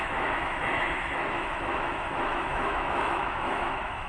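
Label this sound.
machinery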